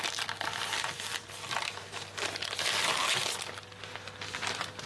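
Crinkling and rustling of plastic-wrapped sticker sheets being handled and sorted, an uneven run of crackles that swells around the middle.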